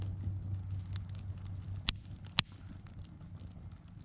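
Campfire of dry sticks crackling, with scattered small pops and two loud sharp pops a little over one and a half seconds in, over a low rumble that fades out about two and a half seconds in.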